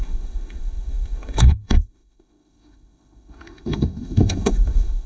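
Fishing gear handled on a plastic paddleboard deck: two sharp knocks close together, then after a short silent gap a quick cluster of knocks and clatter, over a low rumble.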